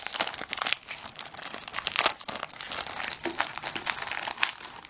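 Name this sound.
plastic wrapper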